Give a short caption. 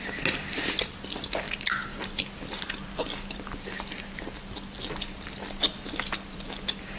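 A person chewing tough, fatty rib steak close to the microphone, with scattered clicks of a knife and fork. There are two spells of quick rasping strokes from the knife sawing through the meat.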